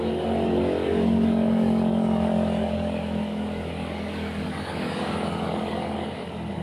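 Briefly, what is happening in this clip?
Motor vehicles passing on a road.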